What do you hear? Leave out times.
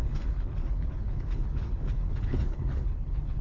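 Diesel vehicle driving steadily on the road, heard from inside: a constant low engine and road rumble.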